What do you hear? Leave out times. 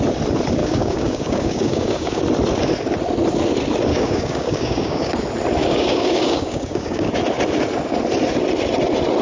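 Snowboard base and edges sliding and scraping over the snow, with wind on the microphone. The noise drops briefly a few times as the board changes edge between turns.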